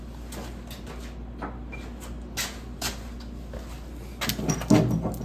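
Scattered light clicks and knocks of small plumbing parts being handled, with a few closer together near the end, over a steady low hum.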